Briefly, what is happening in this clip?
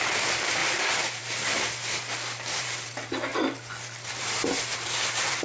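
Thin black plastic bin bag rustling and crinkling as it is pulled and bunched over a wooden board.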